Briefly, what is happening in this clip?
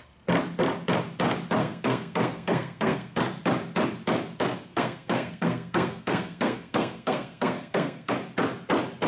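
Rubber mallet knocking a wooden beehive box's beeswax-coated finger joints together.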